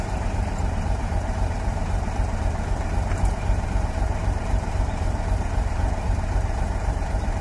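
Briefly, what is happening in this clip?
Heavy truck's diesel engine idling steadily with a low rumble.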